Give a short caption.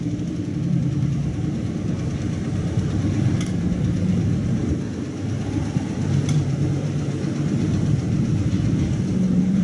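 Diesel engine of a stern fishing trawler running at low speed while it manoeuvres.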